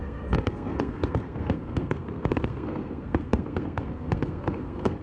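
Aerial fireworks bursting in a rapid, irregular series of sharp bangs and crackles, several a second, with no pause.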